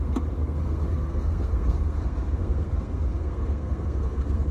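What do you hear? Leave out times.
An old car's engine and road noise heard from inside the cabin while driving: a steady low drone.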